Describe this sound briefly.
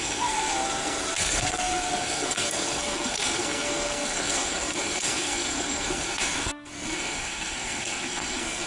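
Billhook blade chopping at a green bamboo pole, stripping off its thorns and side shoots.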